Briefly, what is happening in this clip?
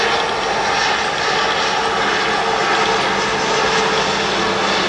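Boeing C-17 Globemaster III's four turbofan engines running as the transport flies low overhead: a steady jet drone with a low hum through it.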